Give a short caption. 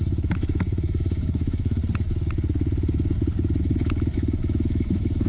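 Dirt bike's single-cylinder engine running at low trail speed, with scattered knocks and clatter as the bike rides over stones and roots.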